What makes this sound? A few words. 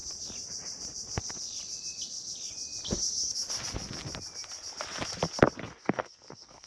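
insects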